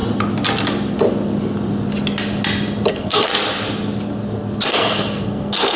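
A cordless drill driving a dog-clutch starter on a Honda ATC 350X engine gives three short, sharp jolts about a second apart, each dying away within half a second. The drill is cutting out under the load instead of spinning the engine over. A few small clicks come before the jolts, and a faint steady low hum runs underneath.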